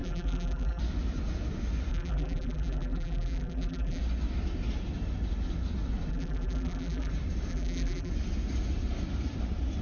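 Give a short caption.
Norfolk Southern 191 manifest freight train's cars, boxcars and gondolas, rolling past: a steady rumble of steel wheels on rail, with a few clicks.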